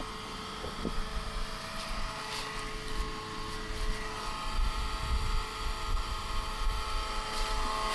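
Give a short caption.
Tractor-powered grain auger running steadily as shelled corn pours from a truck into its hopper.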